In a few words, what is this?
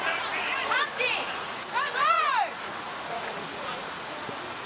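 crowd shouting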